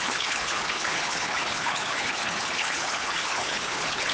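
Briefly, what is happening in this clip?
Shallow creek water trickling steadily, with a few small sharp plinks.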